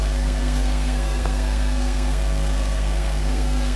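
Steady electrical mains hum: a low drone with a faint buzz of evenly spaced overtones above it, unchanging throughout.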